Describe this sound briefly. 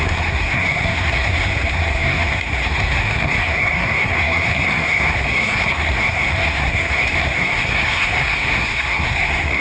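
A Subaru driving at speed, heard from a camera mounted on the outside of the car: a steady rush of wind and tyre noise over the engine.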